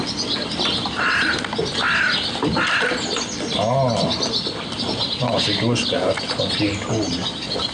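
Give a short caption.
Birds chirping in the background, short high calls scattered throughout, with faint low voices now and then.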